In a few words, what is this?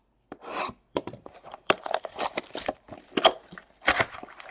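plastic wrapping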